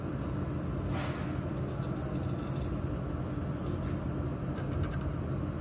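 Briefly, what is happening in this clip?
Steady hum from the handheld fiber laser welding machine's cooling unit, with a few light metallic clinks from stainless steel plates being handled.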